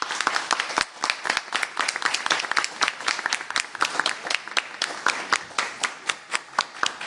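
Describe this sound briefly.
Applause from a small group in a hearing room.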